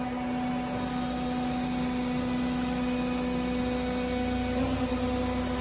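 Hydraulic pipe-crushing press's power pack switching on and running: a steady mechanical hum with one clear tone and fainter overtones.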